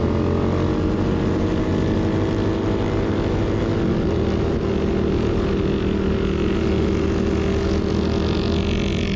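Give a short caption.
Suzuki SV650's V-twin engine running under way at a steady cruise.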